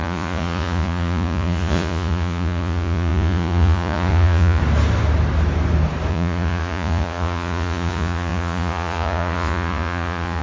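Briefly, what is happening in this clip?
Road traffic noise: a steady low rumble.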